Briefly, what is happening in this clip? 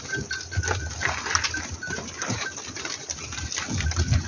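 A mixed herd of sheep and goats on the move, bleating, with the patter of many hooves on a gravel track.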